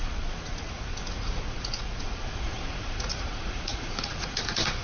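Scattered clicks from a computer keyboard and mouse, with a quick run of keystrokes about four seconds in; the loudest click comes near the end.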